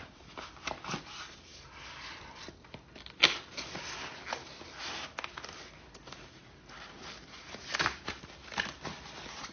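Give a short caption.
Hands handling planner covers, a fabric cover and a clear plastic overlay, giving a string of faint, irregular rustles, crinkles and soft taps.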